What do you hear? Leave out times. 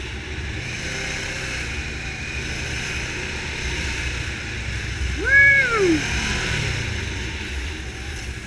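Kawasaki Ninja sport motorcycle engine running through traffic, its pitch slowly rising and falling as the throttle opens and closes, under wind noise on the camera microphone.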